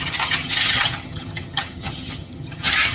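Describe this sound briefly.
Butcher paper rustling and crinkling under gloved hands as it is handled, in two spells of irregular crackly noise with small clicks.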